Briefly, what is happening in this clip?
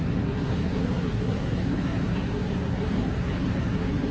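Riding lawn mower engine running at a steady speed, its pitch held constant.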